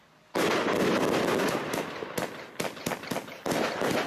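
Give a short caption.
Nordlicht Feuerwerk 'Die Hand Gottes' 239-shot 1.3G firework compound in a steel cage, firing.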